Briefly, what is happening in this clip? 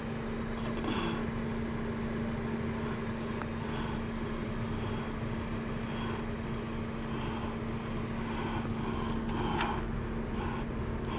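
A steady mechanical hum holding one constant low tone over a low rumble, with a few faint clicks and scuffs.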